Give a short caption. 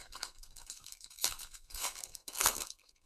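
Foil wrappers of football trading-card packs being torn open and crinkled by hand, a steady run of tearing and rustling with sharper rips here and there.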